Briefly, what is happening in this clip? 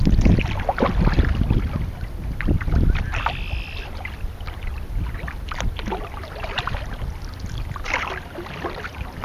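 Kayak paddling.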